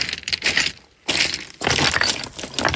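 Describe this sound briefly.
Dry grass being pulled and crushed by hand.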